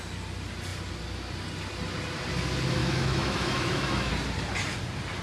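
Street traffic with a motor vehicle's engine passing close, swelling and loudest about two and a half seconds in before fading back to a steady hum.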